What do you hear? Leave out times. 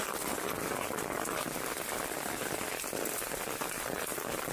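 Steady rain falling, a dense patter of many small drop hits over an even hiss.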